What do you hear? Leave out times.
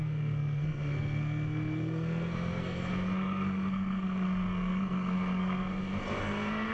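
Honda CBR1000RR sportbike's inline-four engine at track speed, heard from on the bike.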